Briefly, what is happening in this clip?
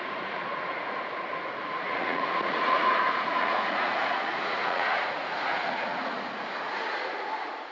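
Boeing 777-300ER's twin GE90-115B turbofans at takeoff thrust during the takeoff run.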